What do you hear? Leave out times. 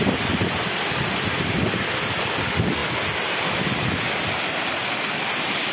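Mountain waterfall: water rushing steadily, a constant even noise.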